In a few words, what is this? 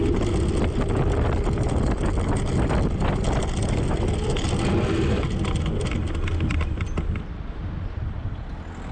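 electric scooter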